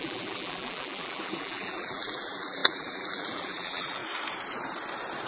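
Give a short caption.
Juices sizzling and bubbling around chili-topped squid on a flat stone heated by a wood fire.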